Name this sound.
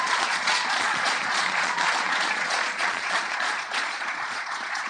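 applause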